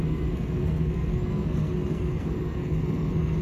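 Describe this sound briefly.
Airliner cabin noise while taxiing onto the runway: the engines run at low, steady power, making an even hum with a steady low drone. There is no rise in pitch or loudness, so the takeoff roll has not begun.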